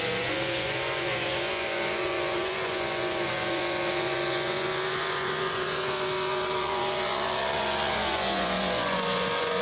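Two-wheel-drive pulling truck's racing engine running flat out through open headers as it drags the weight-transfer sled. The pitch holds nearly steady, then drops a little about seven and a half seconds in as the engine takes the load.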